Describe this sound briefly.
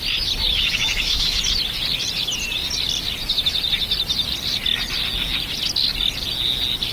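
Lark singing.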